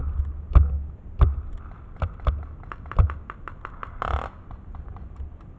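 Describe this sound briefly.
Paintball fire: a run of sharp, irregular pops from markers shooting and paintballs striking.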